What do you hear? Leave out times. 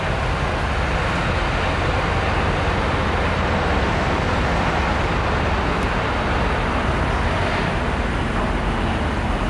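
Steady outdoor background noise: a low rumble and hiss with no distinct events.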